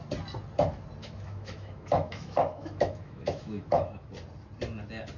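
Wooden pestle pounding sambal belacan in a mortar, mixed with knife cuts on a cutting board: sharp knocks, unevenly spaced, about two a second.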